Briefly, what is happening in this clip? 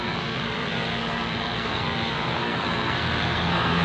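Corded electric pet clippers running with a steady buzz as they cut through a dog's long coat.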